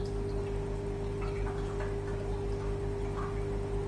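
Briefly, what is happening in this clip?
Aquarium equipment running: a steady hum with one constant tone, and scattered small drips and plinks of water throughout.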